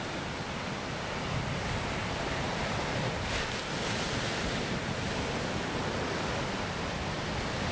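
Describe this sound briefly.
Pacific Ocean surf washing in among rocks and over sand: a steady rush, with the hiss of the wash swelling a few times as waves come in.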